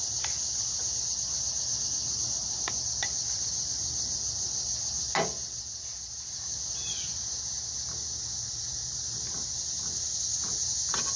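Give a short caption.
A steady high-pitched chorus of insects in the background, with scattered light clinks of metal utensils and cookware.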